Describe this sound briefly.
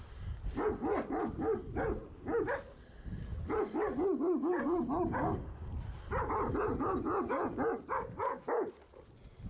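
Dogs barking persistently in rapid runs with short pauses between: guard-dog barking, alarmed by a stranger passing the property.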